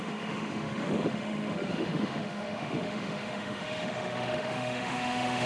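Outboard engines of SST 45 tunnel-hull race boats running flat out, a steady high-revving drone with several engine tones layered together.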